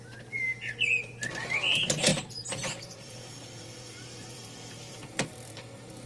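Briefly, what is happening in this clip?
Panasonic NV-HS900B VCR tape mechanism running.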